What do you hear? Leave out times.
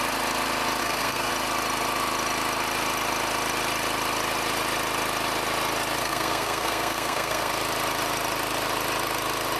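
Small engine of a compact tracked green onion field machine running steadily as it travels along the rows, an even mechanical sound that does not change.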